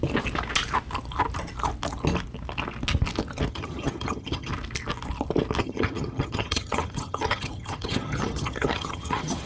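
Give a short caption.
Close-miked chewing and wet mouth sounds of a person eating steamed shellfish, made up of many small irregular clicks and smacks.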